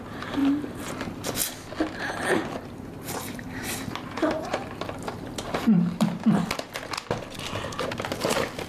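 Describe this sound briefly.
Irregular crinkling and crackling of a plastic snack wrapper as a Big Roll seaweed snack is handled and opened.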